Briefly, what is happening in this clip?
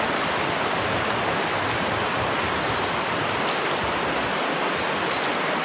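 Steady rush of a shallow river flowing over rocks and riffles.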